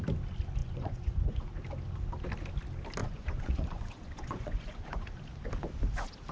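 Water lapping and slapping against a bass boat's hull, with irregular light ticks and a low wind rumble on the microphone.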